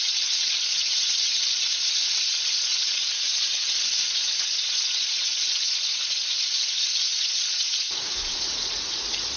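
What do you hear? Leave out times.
Masala-coated jackfruit pieces frying in shallow oil in an aluminium pot.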